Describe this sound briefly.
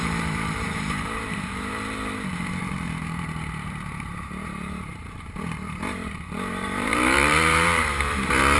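A 250 cc motocross bike's engine accelerating hard through the gears.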